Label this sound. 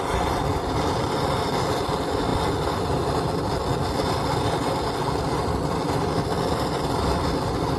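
propane torch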